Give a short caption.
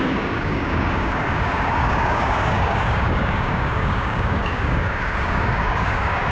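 Wind buffeting the microphone of a camera riding on a moving bicycle.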